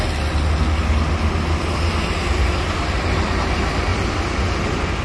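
Large coach bus's diesel engine running with a steady low rumble as the bus drives off.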